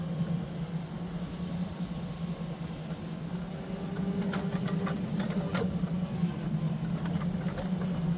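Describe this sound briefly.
Log truck engine running steadily while its hydraulic log loader's grapple unloads a load of poles.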